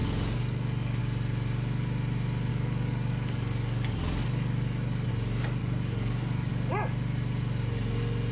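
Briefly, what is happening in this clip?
Mini excavator's engine running steadily while the new hydraulic thumb is worked, its pitch dipping briefly several times under the hydraulic load.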